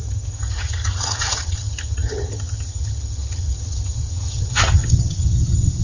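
Insects in dry bushveld buzzing steadily in one continuous high-pitched shrill. A low rumble on the microphone builds from about four and a half seconds in.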